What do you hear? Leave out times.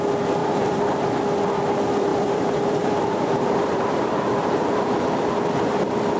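Dynam Hawksky RC plane's electric motor and propeller running steadily in flight, a constant whine with a slight wavering in pitch over a rush of airflow, picked up by an iPod touch riding on the plane.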